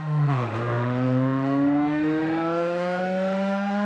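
Race car engine accelerating out of a hairpin. It lifts off briefly about half a second in, then its note climbs steadily as the car pulls away up the hill.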